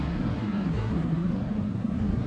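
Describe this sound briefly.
Motor vehicle engine running steadily, its pitch drifting slightly up and down.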